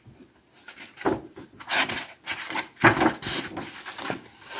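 Paper pages of a hardcover picture book being turned by hand: a string of short, irregular rustles and rubs, starting about a second in.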